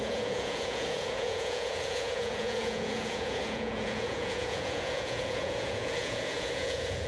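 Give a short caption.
Interior ride noise of a moving SEPTA subway-surface trolley, a Kawasaki light rail car: a steady loud rumble of wheels and traction motors on the rails.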